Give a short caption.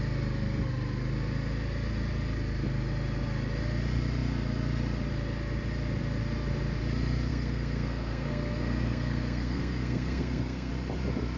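Can-Am 1000 ATV's V-twin engine running steadily while being ridden, its pitch drifting gently up and down with small throttle changes.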